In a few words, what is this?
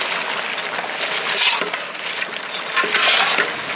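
stirring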